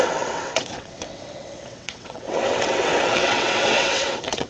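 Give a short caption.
A person blowing breath into a large plastic Ziploc bag to inflate it.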